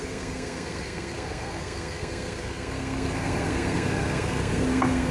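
Heavy construction machinery engines running steadily, with a low hum that grows louder about three seconds in. A single sharp knock comes near the end.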